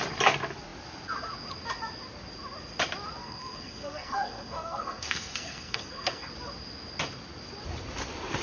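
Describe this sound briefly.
Bamboo poles being handled: scattered knocks and clacks of wood on wood.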